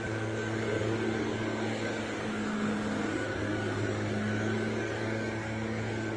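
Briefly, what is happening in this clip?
Parking lot sweeper running steadily: a low engine hum with a thin high whine above it and a rushing noise throughout.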